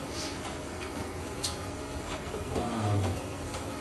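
Light, irregular clicks and ticks over a steady low room hum.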